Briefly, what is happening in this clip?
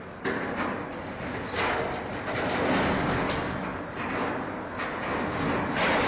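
Demolition excavators with hydraulic shears tearing apart metal brewery tanks.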